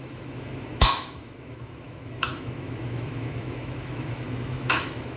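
Steel spoon mashing boiled potatoes in a ceramic bowl, knocking and scraping against the bowl: a few sharp clinks, the loudest about a second in. A steady low hum runs underneath.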